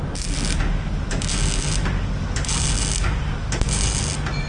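MIG welding on a motorcycle exhaust pipe: the arc sizzles in short bursts about once a second, over a steady low hum. There is one sharp click about four seconds in.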